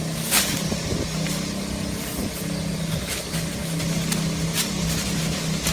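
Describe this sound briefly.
A steady low motor drone runs throughout, with a few sharp clicks and rustles as the tent panel's fabric, straps and hooks are handled.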